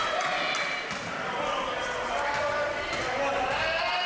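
Gymnasium ambience at the free-throw line: faint, echoing background voices, with a few basketball bounces on the hardwood floor as the shooter readies his next shot.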